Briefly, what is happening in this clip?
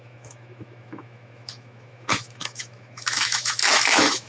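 Chrome trading cards and crinkly plastic being handled.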